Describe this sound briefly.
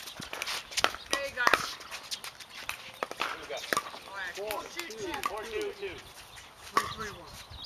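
Pickleball paddles hitting a hard plastic ball during a rally: a long run of sharp pops at irregular intervals.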